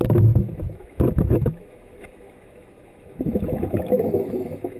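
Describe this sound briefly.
Muffled underwater sound picked up through a camera housing.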